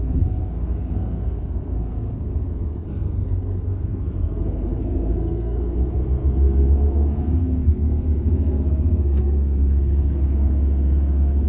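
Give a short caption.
Steady low rumble of a moving car, heard from inside the cabin: road and engine noise.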